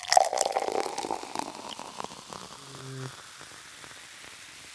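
Sparkling wine fizzing: a dense crackle of bursting bubbles, loudest in the first second and dying away over about three seconds. A brief low hum comes in near three seconds.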